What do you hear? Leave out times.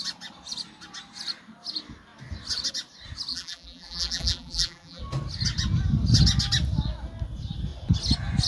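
House sparrows chirping: a fast, steady string of short, high chirps.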